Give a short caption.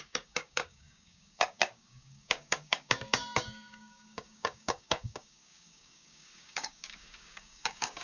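Metal and glass kitchenware clinking and knocking in irregular bursts of quick strikes, some of them ringing briefly.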